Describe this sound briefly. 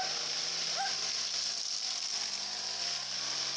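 Motorcycles riding one after another through a shallow ford, engines running and rising in pitch as they pull through, with water splashing around the wheels.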